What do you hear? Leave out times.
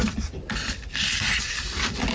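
Flat cardboard mailer being torn open and handled, rustling and tearing with a few sharp clicks.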